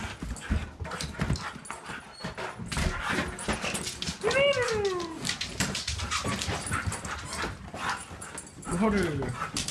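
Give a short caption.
Husky vocalizing in whining, howl-like calls.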